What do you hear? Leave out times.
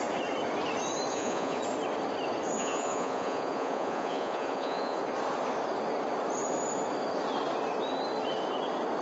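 Morning bird chorus: many small birds giving short chirps and calls over a steady high insect drone and a background hum.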